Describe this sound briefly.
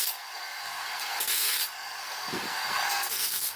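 MIG welder arc sizzling on steel.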